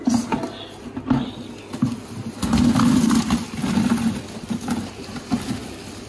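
Handfuls of spice-coated raw mango pieces dropped and tumbling into a plastic bucket: irregular soft thuds and patter, thickest about three seconds in.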